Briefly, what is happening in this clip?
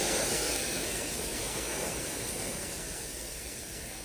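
Sea surf breaking on a sandy beach.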